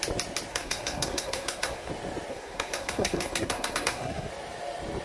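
Small hammer tapping nails into a wooden lattice strip: two runs of quick, light, evenly spaced taps, about seven a second, with a pause of about a second between them.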